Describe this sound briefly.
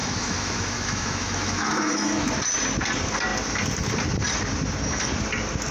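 Steady street noise with a low engine hum, broken by a handful of sharp knocks.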